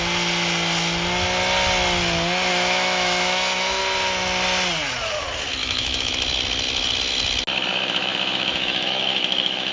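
Two-stroke chainsaw running at high revs while cutting a log notch, with a small dip in pitch partway through. About halfway in the revs fall away and the saw runs on at a lower speed.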